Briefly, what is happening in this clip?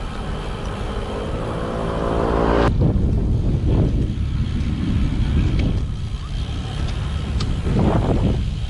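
Wind rumbling on the microphone of a moving bicycle.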